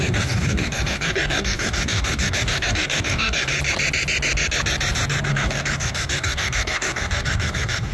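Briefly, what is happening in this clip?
Steady crackling static from a ghost-hunting spirit box sweeping rapidly through radio stations, with stretches of faint hum.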